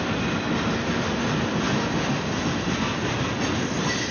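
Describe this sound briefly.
Freight train cars (tank cars, covered hoppers and gondolas) rolling steadily past at trackside: the rumble and clatter of steel wheels on rail joints.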